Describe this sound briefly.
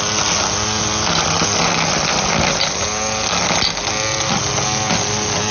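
Tolsen 87372 cordless battery string trimmer cutting grass: a steady electric-motor whine over the hiss of the spinning line, its pitch rising and falling over and over as the line bites into the grass and frees up again.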